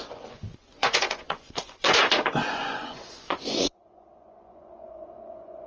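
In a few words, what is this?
ice cubes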